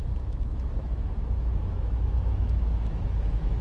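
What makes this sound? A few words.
rumble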